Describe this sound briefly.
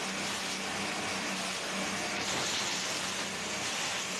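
Yellow M200 grass chopper running steadily on its small engine while grass and leafy stalks are fed into it, with louder rushes of noise now and then as the blades cut through the stalks.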